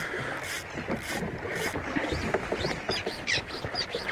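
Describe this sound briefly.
Water lapping and slapping against the hull of a small aluminium boat drifting in a chop.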